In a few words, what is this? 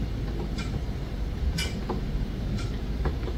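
clock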